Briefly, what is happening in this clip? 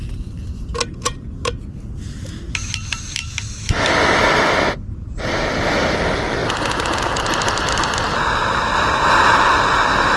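Small knocks and clicks as an integrated gas canister stove is fitted together.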